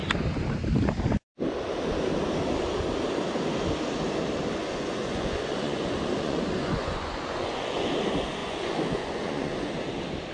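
Surf breaking on a sandy beach under strong wind, the wind buffeting the microphone and adding a steady rumble. The sound drops out for a split second about a second in.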